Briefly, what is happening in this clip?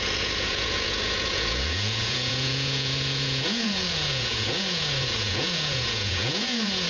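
1994 Kawasaki ZXR400's inline-four engine being revved by hand with quick throttle blips, the revs shooting up and dropping back several times.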